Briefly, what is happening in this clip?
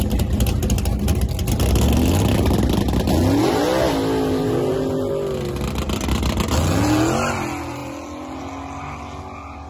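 Chevrolet S10 drag truck's engine running loudly with a low rumble at the starting line.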